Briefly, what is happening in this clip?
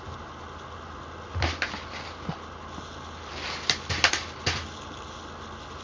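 Gloved hands handling a plastic bag of airsoft BBs.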